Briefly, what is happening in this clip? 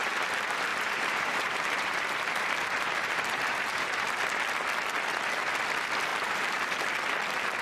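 Theatre audience applauding steadily after a ballet variation ends.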